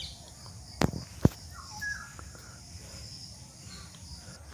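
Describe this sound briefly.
Background ambience with no speech.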